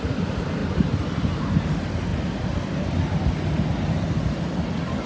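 Ocean surf washing steadily on a sandy beach, mixed with wind rumbling on the microphone, a little louder near the end.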